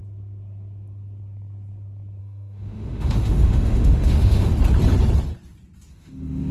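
A steady low hum, then a loud low rumble of a moving vehicle from about three seconds in that cuts off abruptly some two and a half seconds later; another steady low hum starts near the end.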